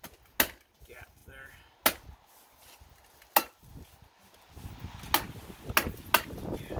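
A hand tool striking the wooden window framing: six sharp knocks, spaced irregularly a second or so apart, the last three coming closer together. A low rumbling noise runs under the second half.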